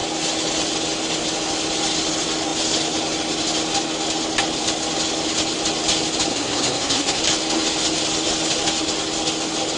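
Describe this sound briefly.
Steady rushing, hissing machine noise with a low hum underneath and a few faint clicks.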